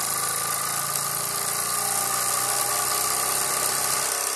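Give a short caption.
Jensen #70 live steam engine running.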